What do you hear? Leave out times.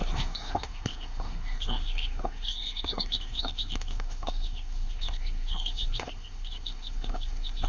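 Newly hatched chicks peeping in rapid runs of short, high cheeps, with a broody hen clucking softly among them.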